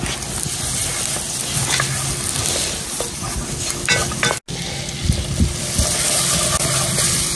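Butter and flour sizzling softly in a cast iron pot as a wooden spoon stirs through them, with scattered light clicks of the spoon against the pot. This is the start of a butter roux, the pan running a little hotter than wanted.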